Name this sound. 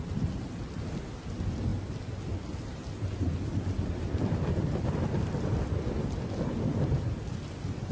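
thunderstorm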